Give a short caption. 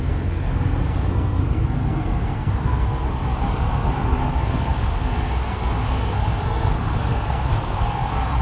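Steady road and engine rumble inside the cabin of a small Volkswagen car while driving.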